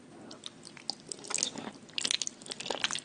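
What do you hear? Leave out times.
Close-miked ASMR eating sounds of jajangmyeon, wheat noodles in black bean sauce, being slurped off chopsticks and chewed.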